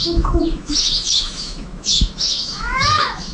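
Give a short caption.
A flock of small birds chirping busily and continuously.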